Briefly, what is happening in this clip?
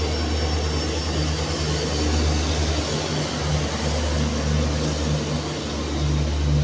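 WDP4 diesel locomotive's EMD two-stroke engine running as it hauls a Rajdhani Express into the station.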